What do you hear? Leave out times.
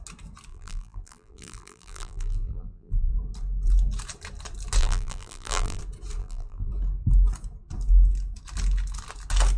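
Foil trading-card pack wrappers being torn open and crinkled by hand, a dense run of irregular sharp crackles and rips, with some low thumps from handling on the table.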